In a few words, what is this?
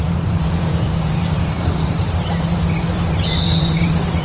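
bird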